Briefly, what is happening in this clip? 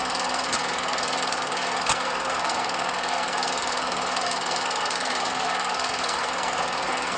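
Steady mechanical clatter of a running machine, even and unchanging.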